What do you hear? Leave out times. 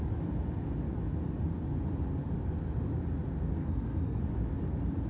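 Steady low rumble of road and tyre noise heard from inside a car cruising on a highway.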